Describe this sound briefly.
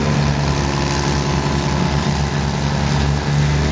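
Red Roo SP7015 stump grinder running at full throttle as its cutter wheel grinds into a large cypress stump. The engine note dips and recovers several times as the wheel bites into the wood and comes free.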